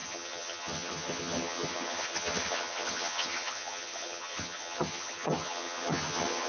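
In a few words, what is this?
water lapping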